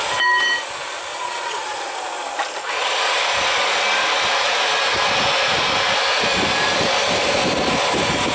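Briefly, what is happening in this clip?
Oster power pipe threading machine running, spinning a steel gas pipe while its wheel pipe cutter is screwed down to cut the pipe through.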